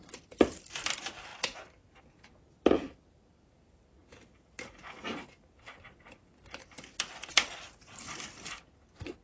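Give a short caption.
Hands handling a plastic ducting tube and a flexible LED strip: scattered clicks, taps and scraping rustles as the strip slides along and through the plastic.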